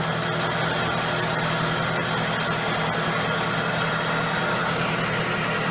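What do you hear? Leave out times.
Milling machine cutting metal with an end mill under coolant: a steady spindle whine over dense cutting noise.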